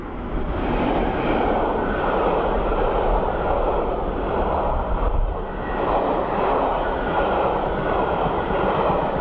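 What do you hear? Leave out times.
A passenger train hauled by a Class 60 diesel locomotive passing at speed.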